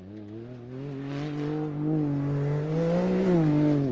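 Tuned Can-Am Maverick X3 DS side-by-side's turbocharged three-cylinder engine under hard throttle, its pitch climbing steadily as it gathers speed. The pitch falls sharply and the engine note drops away near the end.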